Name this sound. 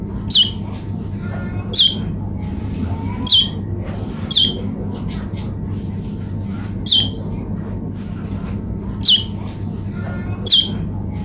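songbird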